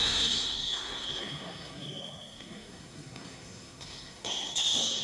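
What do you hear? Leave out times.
Badminton being played on a hall floor: a few sharp racket hits on the shuttlecock, mixed with short high squeaks of shoes on the floor, echoing in the large hall.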